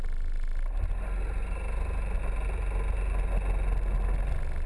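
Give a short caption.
Piaggio MP3 three-wheeled scooter running steadily under way, its engine and road noise heard from the scooter itself as a continuous low rumble.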